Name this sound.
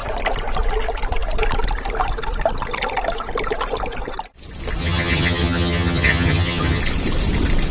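water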